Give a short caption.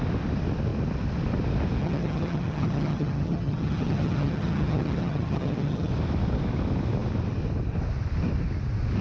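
Wind rushing and buffeting over the microphone of a downhill skier's camera, mixed with the hiss and scrape of skis on groomed packed snow, with repeated brief swishes as the skier turns.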